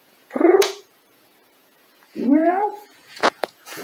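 A domestic cat meowing twice, two short calls with a wavering pitch, which the owner takes for asking for food.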